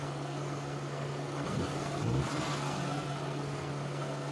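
Suzuki Mehran's small three-cylinder petrol engine idling and hunting: the engine speed dips and then surges once about two seconds in before settling back to a steady idle. The mechanic puts the unstable idle down to water in the MAP, coolant-temperature and intake-air-temperature sensor connectors, mainly the MAP sensor.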